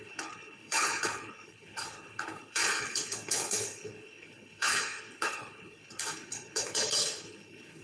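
Irregular clinks and knocks of kitchenware as softened butter is scraped from a glass bowl into a stand mixer's steel bowl: about a dozen sharp taps, the loudest about a third of the way in and about halfway.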